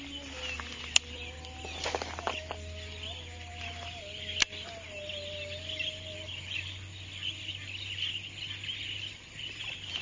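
Steady high chirring of evening insects, with a faint drawn-out tone that wavers and steps in pitch through the middle, and two sharp clicks, one at about a second in and one at about four and a half seconds in.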